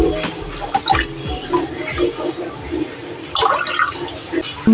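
Falsa soda juice being ladled into a cut-glass tumbler: small splashes and drips of liquid with light clinks, and a sharper clink about three and a half seconds in.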